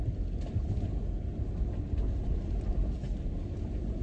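Steady low rumble of a 4x4 truck's engine and drivetrain heard from inside the cab as it crawls over a rough, washed-out dirt trail, with a few faint knocks from the bumps.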